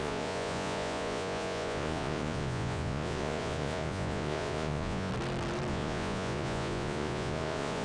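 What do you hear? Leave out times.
Dirt-track modified race car's V8 engine, heard loud from inside the car, running hard under racing load. Its pitch drops and climbs again several times as the driver lifts for the corners and gets back on the throttle.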